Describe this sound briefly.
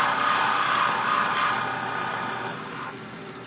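Drill press running with a steady motor hum while a 1/2-inch bit bores a counterbore into a hardwood block.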